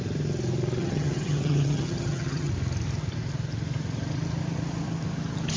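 Steady low engine drone, with a brief short hiss near the end.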